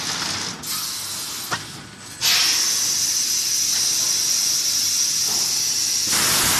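TX-720C vacuum forming machine hissing with air as it forms plastic sheet over its copper moulds. The hiss breaks off briefly twice, then comes back louder and steady with a high whistling note from about two seconds in.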